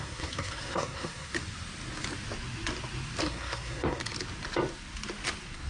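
Metal barbecue tongs clicking and knocking against mud crab shells and the grill grate as the crabs are turned, a dozen or so irregular sharp clacks.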